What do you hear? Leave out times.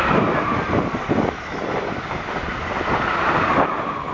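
Amtrak electric passenger train, hauled by an ACS-64 locomotive, rushing past at speed.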